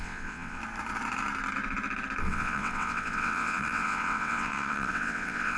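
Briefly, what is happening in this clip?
A 2002 Ski-Doo MXZ X 440 snowmobile fitted with an 800 two-stroke engine, running under way and revving up and down repeatedly as the throttle is worked. A steady rush of wind noise runs under it.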